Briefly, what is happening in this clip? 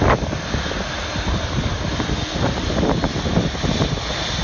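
Wind buffeting the microphone over the low rumble of a twin-engine widebody airliner's jet engines as it sits on the runway.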